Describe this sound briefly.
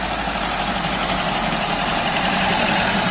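Mahindra Bolero SUV's diesel engine running at low speed as the vehicle drives up a dirt road, growing steadily louder as it approaches.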